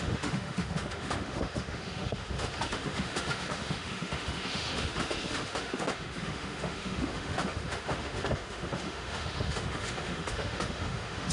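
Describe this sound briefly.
Passenger carriage of a steam railway running along the track, with a steady low rumble and frequent sharp clicks from the wheels on the rails, heard from an open carriage window.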